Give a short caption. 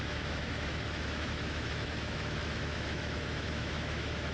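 Cessna 172's piston engine and propeller droning steadily inside the cabin in level flight, at a constant power setting.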